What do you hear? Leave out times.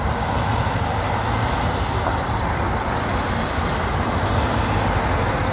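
Road traffic passing.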